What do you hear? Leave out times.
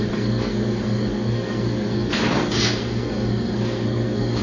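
Steady low hum of the room.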